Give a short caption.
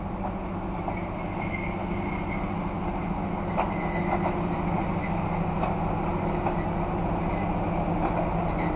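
SP42 diesel-electric shunting locomotive's engine running steadily as it rolls slowly by hauling a single coach, the drone growing gradually louder as it comes closer. A few light clicks and brief high squeals from wheels or brakes are heard over it.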